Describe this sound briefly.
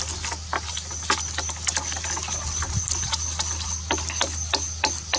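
Wooden chopsticks stirring wet flour batter in a stainless steel tray, with many short clicks and scrapes of wood against the metal.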